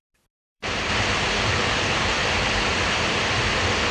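Steady hiss of background noise from an unmuted video-call microphone. It cuts in suddenly about a second in, after dead silence.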